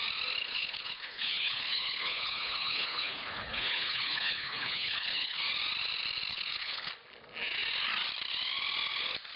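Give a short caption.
Small electric motor and gears of a battery-powered toy RC Mini Cooper whining as it drives, the pitch rising and falling over and over as it speeds up and slows down, cutting out briefly a few times.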